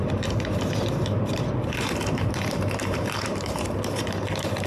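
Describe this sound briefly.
Clear plastic zip-lock bags of LEGO parts crinkling and rustling as they are handled, in irregular sharp crackles.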